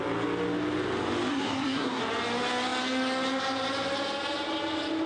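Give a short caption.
Historic sports-prototype race cars running at racing speed: several engines overlap, rising in pitch through the gears and dropping on lifts and downshifts as they pass.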